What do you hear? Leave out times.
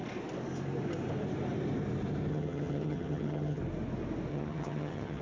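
City bus driving in traffic, heard inside the cabin.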